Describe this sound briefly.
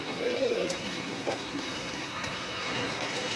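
Train wheels rolling slowly over rail joints and points.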